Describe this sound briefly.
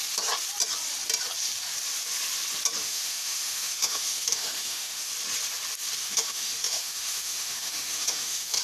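Pad thai stir-frying in a steel wok: a steady sizzle, with a metal spatula scraping and clacking against the wok in quick, irregular strokes.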